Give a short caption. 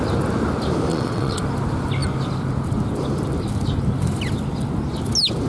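Eurasian tree sparrows feeding from a hand: brief wing flutters and scattered short, sharp clicks and chirps over a steady low background noise.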